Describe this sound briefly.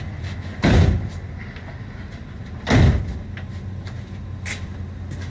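A cargo van's door being shut.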